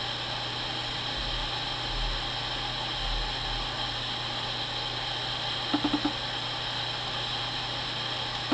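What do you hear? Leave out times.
Steady electrical hum and hiss of room tone.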